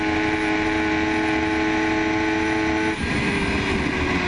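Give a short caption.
Superbike engine heard from an onboard camera over heavy wind noise.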